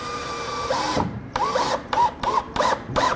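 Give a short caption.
Power drill driving screws into wood.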